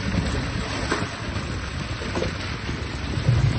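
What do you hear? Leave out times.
Sardines and seawater gushing from the 6-inch hose of an Aqua-Life BP60HF fish pump into a plastic fish bin: a steady splashing rush, with a low rumble underneath and scattered small knocks.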